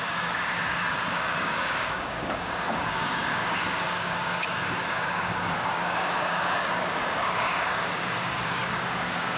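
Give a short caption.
Boeing 717-200's Rolls-Royce BR715 turbofan engines at idle thrust, a steady jet whine and rush while the airliner taxis onto the runway before its takeoff roll.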